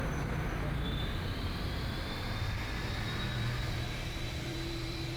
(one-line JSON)
{"title": "Jinzhou St., Zhongshan Dist. - Walking through the Stree", "date": "2014-02-15 18:25:00", "description": "Walking through the Street, Sound a variety of shops and restaurants, Traffic Sound, Walking towards the west direction\nPlease turn up the volume a little.\nBinaural recordings, Zoom 4n+ Soundman OKM II", "latitude": "25.06", "longitude": "121.53", "timezone": "Asia/Taipei"}